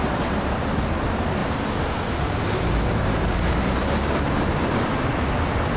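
Road traffic at a city intersection: cars driving past in a steady wash of engine and tyre noise, swelling as one passes close about three and a half seconds in.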